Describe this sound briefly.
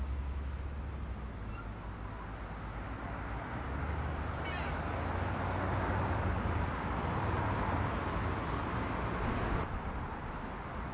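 Busy city road traffic: steady road noise from passing cars and a coach.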